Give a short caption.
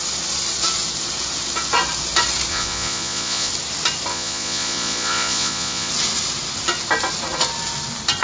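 Sausages, halved cherry tomatoes and onion rings sizzling on a hot 8 mm steel hot plate, a steady frying hiss. Short clicks and scrapes of a metal spatula on the steel plate come again and again as the sausages are turned.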